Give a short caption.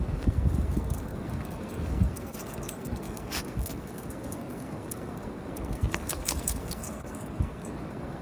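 Wind gusting on the phone microphone.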